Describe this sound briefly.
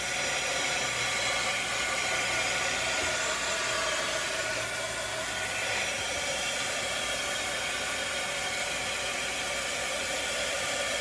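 Small handheld heat gun blowing steadily, drying freshly applied chalk paste on a stencilled chalkboard.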